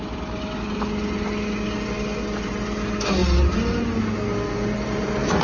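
Chevy 6500 tow truck's Duramax diesel engine idling steadily, with a dull thump about three and a half seconds in and a sharp knock near the end.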